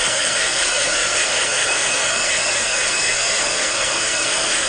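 Handheld electric hot-air tool blowing a steady rush of air, drying wet acrylic paint on the edge of a canvas.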